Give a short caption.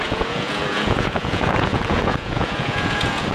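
Racing snowmobile's engine running at speed on a bare dirt trail with no snow, its pitch rising and falling with the throttle. Frequent knocks and rattles come from the sled hitting bumps.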